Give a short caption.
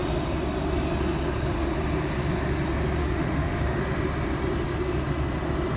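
Steady jet noise from a parked Boeing 727-200 freighter with JT8D engines, an even rumble and hiss that holds level without spooling up or down.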